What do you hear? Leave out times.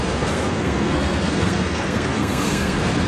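Loaded coal hopper cars of a long freight train rolling past in a steady rumble and clatter of wheels on rail. A few brief high-pitched wheel squeals come through.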